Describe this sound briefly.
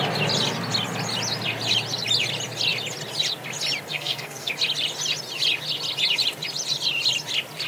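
Many small songbirds chirping and twittering in a dense, rapid chatter throughout, over a steady low hum.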